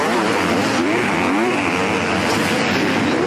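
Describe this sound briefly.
Several 250 cc motocross bikes' engines revving hard as they race past, with many overlapping pitches rising and falling as riders open and close the throttle.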